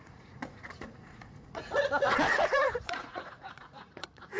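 Skateboard trick attempt on concrete pavement: two sharp clacks of the board about halfway through, under a short shout. Another brief vocal cry near the end.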